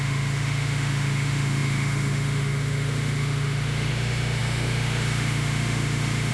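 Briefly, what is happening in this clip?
Polaris Sportsman 570 ATV's single-cylinder engine running steadily at moderate revs, about 3500 rpm, as the quad crawls through floodwater and mud.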